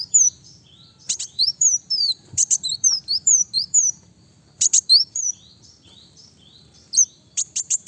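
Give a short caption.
Ruby-cheeked sunbird (kolibri daun) singing.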